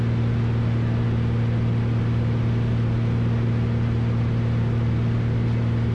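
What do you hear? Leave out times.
Light aerobatic aircraft's engine and propeller droning steadily, heard from inside the cockpit under its canopy, a deep even hum with a rushing hiss over it and no change in pitch.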